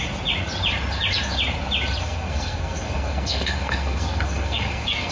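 Chirping from a small animal outdoors: a short falling note repeated about three times a second, which fades out midway and starts again near the end, over a low steady hum.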